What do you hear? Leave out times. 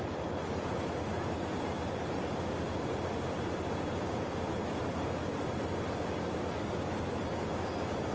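Class 50 diesel locomotive's English Electric 16CSVT V16 engine idling steadily while the locomotive stands at the platform, heard close beside its engine-room grilles.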